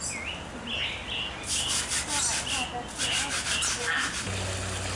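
Small parakeets in an aviary giving short rising chirps, followed by a run of harsh, scratchy rasping strokes about one and a half seconds in. A steady low hum sets in near the end.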